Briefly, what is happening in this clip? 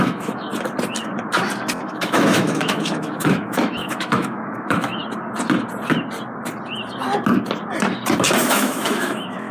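A basketball being dribbled and played.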